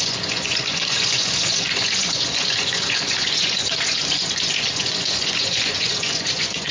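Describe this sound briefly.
Breaded chicken strips deep-frying in a pan of hot oil: a steady sizzle full of fine crackling.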